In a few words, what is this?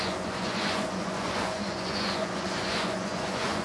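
wind turbine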